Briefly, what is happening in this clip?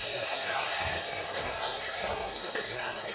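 Indoor football being played on a sports-hall floor: knocks of the ball and squeaks of shoes against the murmur of spectators' voices in the hall.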